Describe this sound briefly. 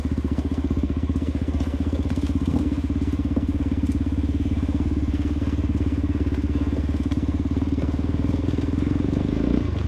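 Off-road vehicle engine running steadily while riding.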